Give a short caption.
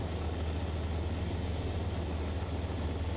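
TL-2000 Sting light aircraft's propeller engine running steadily in cruise flight, a loud, even drone heard from inside the cockpit.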